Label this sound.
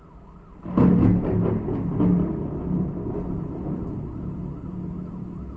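thunder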